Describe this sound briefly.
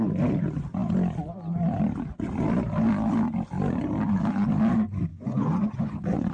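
A lion and a tiger fighting.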